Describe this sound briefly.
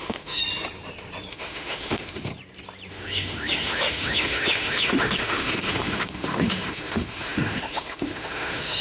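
Water splashing and sloshing in a plastic kiddie pool as a schnauzer wades about and settles into it, in irregular bursts.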